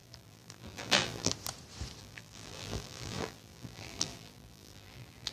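Handling noise from a plastic toy doll being moved over bedding: soft rustling with scattered sharp clicks, busiest between about one and three and a half seconds in.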